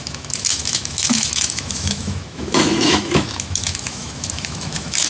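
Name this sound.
plastic packaging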